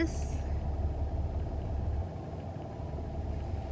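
Steady low hum of a car idling, heard from inside the cabin; the deepest part of the hum drops away a little past halfway.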